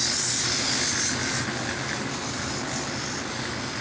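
A hexapod robot's hobby servos whirring and its feet scuffing on carpet as it turns in place. The sound is faint, strongest in the first second or so, and fades away as the robot comes to a stop.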